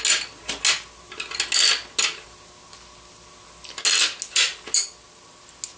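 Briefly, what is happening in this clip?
Wooden pencils clinking and rattling against each other as one is picked out and another set down.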